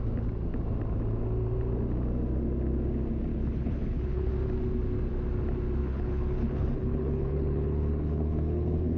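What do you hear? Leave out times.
Motorcycle engine running at road speed through a series of curves, its pitch rising and falling gently with the throttle.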